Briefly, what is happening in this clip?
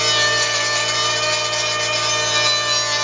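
Pneumatic die grinder running at high speed, a steady whine over a hiss.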